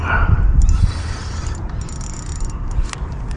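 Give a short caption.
Wind buffeting the microphone with a steady rumble, over the soft mechanical turning of an Okuma ITX Carbon spinning reel being wound in on a retrieve.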